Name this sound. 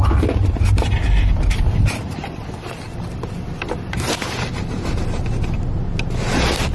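car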